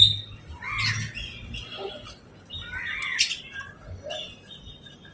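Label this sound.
lovebird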